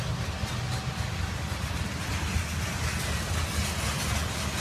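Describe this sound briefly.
Freight train's covered hopper cars and a tank car rolling past at close range: a steady, loud, low noise of steel wheels running on the rails.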